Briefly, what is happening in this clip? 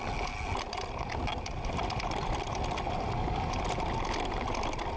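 Propain Tyee mountain bike riding fast over dirt and gravel, heard from a camera mounted on the bike. Knobby tyres rumble over the ground.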